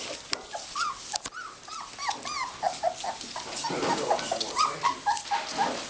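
Young puppies whimpering and yipping while they wrestle, a quick string of short high calls that rise and fall, with sharp clicks and the rustle of newspaper underfoot.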